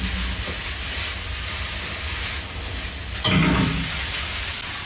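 Linguine with artichokes and parsley sizzling in a stainless steel frying pan over a gas flame as the pan is tossed. About three and a half seconds in the pan clatters loudly against the burner grate.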